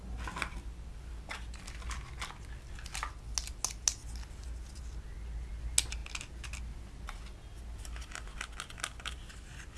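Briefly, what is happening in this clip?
Small plastic toy food pieces being handled, set down and fitted together: scattered sharp clicks and taps with light rustling, over a steady low hum.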